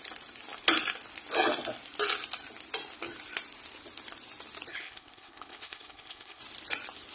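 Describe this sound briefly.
Eggs sizzling in hot oil in a frying pan with a steady high hiss, while a utensil stirs and scrambles them with irregular scrapes against the pan.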